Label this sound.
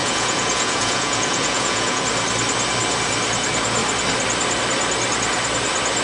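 photocopier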